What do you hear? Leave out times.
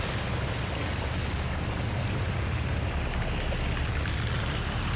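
Water rushing and splashing along the hull of a sportfishing boat under way, with wind on the microphone held out over the side.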